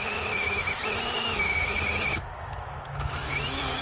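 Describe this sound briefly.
DeWalt 20V cordless electric chainsaw, running a 14-inch Oregon bar and chain, cutting into a tree trunk.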